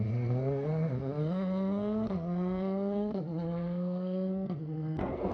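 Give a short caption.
Rally car engine passing at speed.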